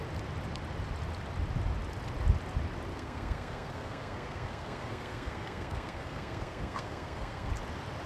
Berkeley - Strawberry creek / Bay
sound of creek mixing with waves of San Francisco Bay.. As much as I have got excited about discovery of crawfish in a creek at the campus, I have got equally sad about how much the place where Strawberry creek meets a SF Bay is polluted. Once marsh with willow patch and shellmound, now concrete tube with enourmes amount of plastic debris all over.. Efforts are made to clean and restore this area, lets hope and thank to anyone who helps with it
California, United States of America